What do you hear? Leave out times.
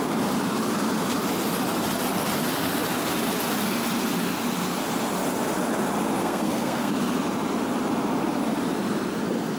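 Road traffic on a wide city street.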